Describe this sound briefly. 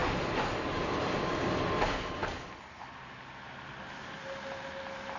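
Tatra tram running on an uneven track, heard from inside the car: a loud rumble with a few sharp clicks as the wheels pass rail joints.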